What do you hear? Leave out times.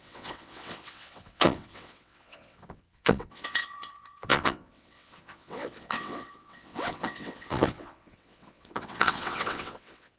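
Small metal camping gear being handled: a folding canister stove and its parts clinking and knocking, with a few clinks that ring briefly. Nylon stuff sacks rustle in between.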